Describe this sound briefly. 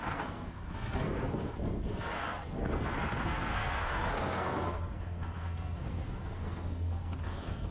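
Wind buffeting the camera microphone while sliding downhill on snow, with the rasp of edges over packed snow.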